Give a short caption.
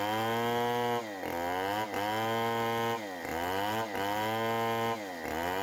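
Tecogold two-stroke petrol chainsaw ripping lengthwise through a waru (sea hibiscus) log. The engine runs loud and continuous.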